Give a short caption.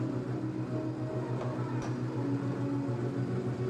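Steady low running hum of a 35mm Century projector with a burning carbon arc lamphouse.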